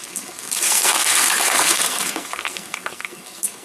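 Boiled raw jackfruit and potato pieces and their hot cooking water tipped into a woven bamboo basket to drain: a rush of pouring water starting about a second in and lasting about a second and a half, then fading to a few small clicks.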